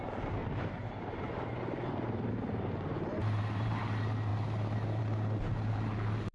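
Denel Rooivalk attack helicopter flying low, its main rotor beating rapidly over a steady low drone. The sound drops out for an instant near the end.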